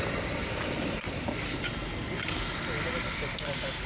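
A few short, sharp clicks over a low steady background, the loudest about a second in; no engine is running.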